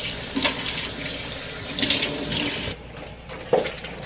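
Kitchen faucet running into a stainless steel sink as hands rinse under the stream, with a few splashes. The water sound cuts off suddenly about three seconds in, and a single short knock follows near the end.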